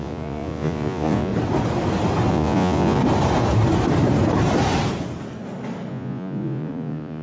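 A train running on the rails, its wheels clattering over the track joints; the sound builds to its loudest about three and a half to four and a half seconds in, then drops away quickly.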